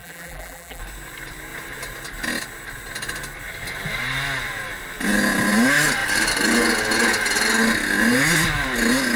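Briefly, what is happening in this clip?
Fantic 50 Caballero Regolarità's small two-stroke engine under way on a dirt trail.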